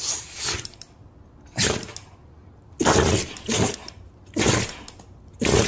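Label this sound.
dog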